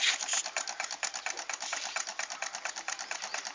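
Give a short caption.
Small homemade Stirling engine with a soft-drink-can displacer running, its crank and linkage giving a rapid, even mechanical clatter.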